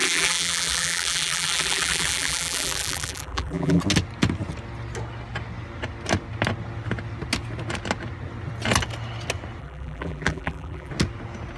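Cordless drill-driver with a T20 Torx bit running for about three seconds as it spins a screw out of the seat trim, rising in pitch as it starts, then fading out. After that come scattered sharp clicks and knocks from handling the tool and the plastic trim.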